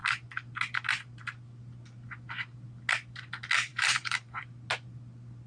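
Hands unscrewing a small stubby SMA antenna from a plastic Meshtastic radio case: a scatter of small clicks and taps of fingers, plastic and the threaded connector. The two loudest come about four seconds in.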